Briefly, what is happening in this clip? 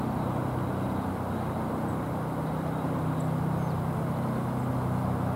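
A low, steady engine drone whose pitch wavers slowly.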